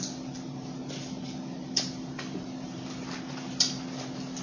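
Close-up mukbang eating sounds: scattered wet smacks and sharp clicks from chewing and handling seafood boil, the sharpest about one and a half seconds in and near three and a half seconds in, over a steady low hum.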